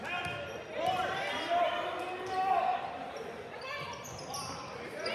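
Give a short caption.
Basketball game in a gym: a ball bouncing on the hardwood court among indistinct calls and shouts from players, coaches and spectators, echoing in the large hall.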